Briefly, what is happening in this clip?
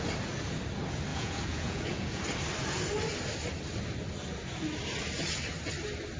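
Loaded covered hopper cars of a freight train rolling steadily past, steel wheels clacking over the rail joints in a dense rumble.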